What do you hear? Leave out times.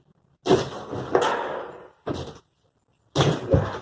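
Sheet of subfloor being wrenched up off wooden floor joists: several sudden cracks and creaks of the board tearing loose and flexing, in about five bursts with short quiet gaps between them.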